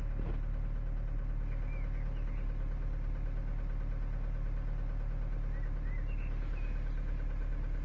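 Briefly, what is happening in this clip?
2006 Opel Astra H engine idling steadily.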